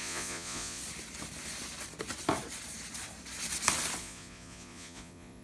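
Crinkling and rustling of the white wrapping around a set of FPV goggles as they are lifted out of their cardboard box, with a couple of louder crackles about two and a half and three and a half seconds in. It dies down to quiet handling near the end.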